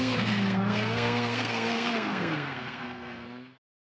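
Nissan 180SX drift car's SR20DET engine held high in the revs, its pitch dipping and rising as it slides, over loud tyre squeal from the spinning rear tyres. The sound cuts off suddenly near the end.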